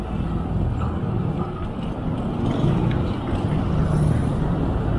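Wind rushing over the handlebar camera's microphone and tyre noise from a bicycle riding along a paved road, a steady low rumble. A faint motor-vehicle engine hum rises and fades about three to four seconds in.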